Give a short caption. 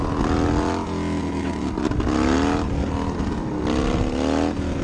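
Motorcycle engine under throttle.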